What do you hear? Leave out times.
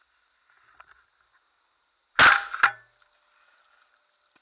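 Five shotgun shots.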